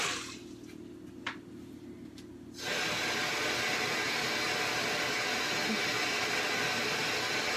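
A kitchen tap runs steadily into a glass measuring bowl, starting about two and a half seconds in and shut off near the end. At the very start, water poured from the bowl into the pressure cooker pot trails off, and a light click follows.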